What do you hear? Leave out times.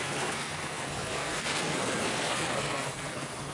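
Small waves breaking and washing up onto a sandy beach.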